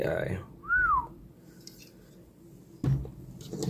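One short whistled note about a second in, rising and then falling in pitch. A single sharp click follows about three seconds in.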